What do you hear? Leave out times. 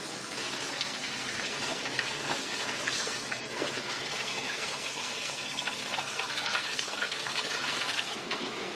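Tap water running and splashing while scallop shells are scrubbed, with sharp knocks of shell on shell and on the steel sink.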